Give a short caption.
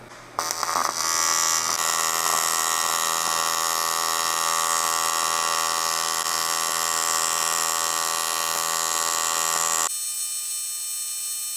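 TIG welding arc buzzing steadily as a weld is run around a turbo-housing adapter.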